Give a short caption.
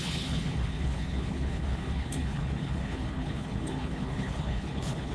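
Diesel locomotives of an MRS ore train passing close by, their engines running with a steady low rumble.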